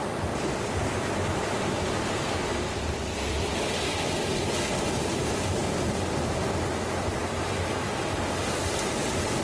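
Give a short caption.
Ocean surf breaking and washing up onto a sandy beach.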